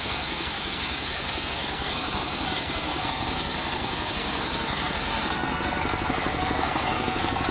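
Rig-built circular sawmill driven by a single-cylinder diesel engine: the engine chugs at a steady, rapid beat while the saw blade cuts along a plank, giving a high steady whine. The cutting whine stops about five seconds in, and the engine and blade keep running.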